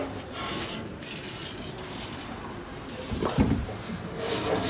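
Handling noise as a steel motorcycle fuel tank is moved about by hand on a cloth: rustling, a light clink just after the start and a dull thump about three and a half seconds in.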